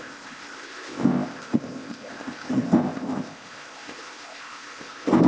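Polar bear playing with a pink plastic toy at the edge of its pool: a series of knocks and thuds with water sloshing. The loudest, longest thud comes near the end.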